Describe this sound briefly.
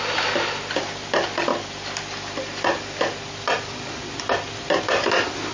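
Light, irregular metallic clicks and taps as a brake-line banjo bolt with new copper washers is fitted by hand into a Triumph Bonneville T140's front brake master cylinder.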